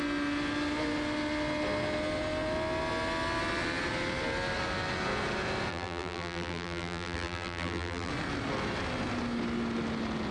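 Onboard sound of a sport motorcycle at speed on a race track: the engine's steady note drifting slowly lower in pitch as the bike slows, over a constant rush of wind noise.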